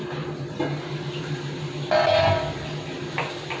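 Stainless steel pan lid coming off and clanking down, with one loud ringing metallic clang about two seconds in and a few lighter clinks around it.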